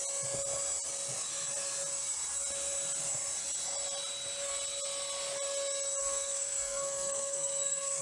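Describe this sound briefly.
Black & Decker Pivot cordless handheld vacuum, powered by a Milwaukee M18 battery, running at a steady high whine with rushing air as it sucks along stair treads.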